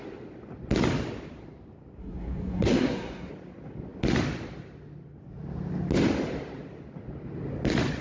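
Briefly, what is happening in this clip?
Mad Ox 'Shock Treatment' firework cake firing shot after shot.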